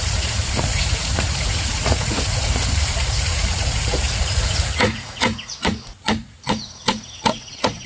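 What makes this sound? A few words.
knife chopping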